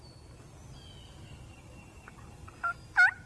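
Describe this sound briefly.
A run of about eight loud, quick turkey yelps.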